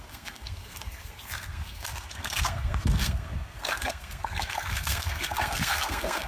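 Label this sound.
water splashing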